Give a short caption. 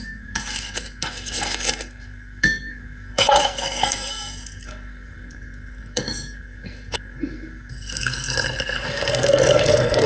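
Coffee being made in a glass jar on a stone countertop.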